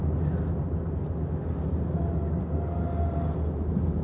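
Steady low rumble of a moving public-transport vehicle, heard inside its passenger cabin, with a faint high tone briefly near the middle.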